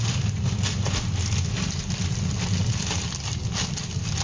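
Black plastic courier pouch crinkling and rustling as it is handled and opened, over a steady low rumble.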